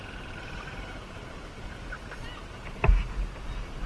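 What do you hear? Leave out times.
Motorbike engine running at low speed under wind noise on a bike-mounted camera.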